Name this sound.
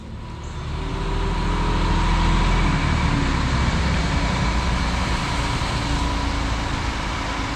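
traffic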